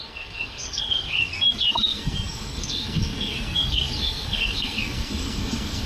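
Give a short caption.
Small birds chirping in many quick, short calls over a low rumble of wind on the microphone.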